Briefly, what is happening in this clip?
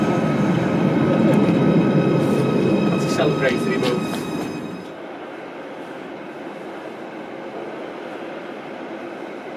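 Merseyrail Class 777 electric train running into a station.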